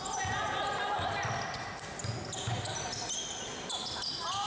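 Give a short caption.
A basketball dribbled and bouncing on a hardwood court, with players' voices calling and shouting throughout, all echoing in a large sports hall.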